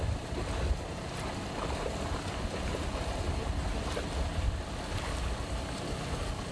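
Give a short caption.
Wind buffeting the microphone over the steady rush of water along a sailboat's hull as it moves fast under sail.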